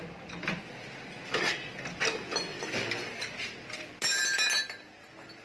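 Metal clinks and knocks as the cut-open steel shell of a refrigerator compressor and the vise holding it are handled, with one loud ringing clang about four seconds in.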